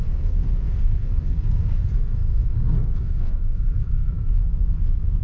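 A car on the move: a loud, steady low rumble of road and wind noise.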